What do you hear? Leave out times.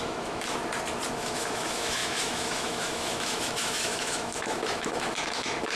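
Paper seasoning packets crinkling and rustling as they are handled, torn open and emptied into a metal mixing bowl.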